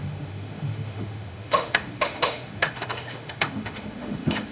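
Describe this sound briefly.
A socket wrench and metal engine parts clicking and clinking irregularly as bolts are worked loose, some clicks coming in quick runs, over a steady low hum.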